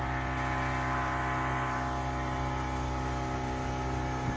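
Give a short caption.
40 hp outboard motor running steadily at speed, driving a small fiberglass boat, with the rush of water and wake beneath it.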